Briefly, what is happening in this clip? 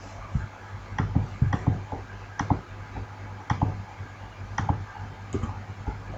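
Irregular clicks of a computer mouse and keyboard keys, some in quick pairs, over a faint steady low hum.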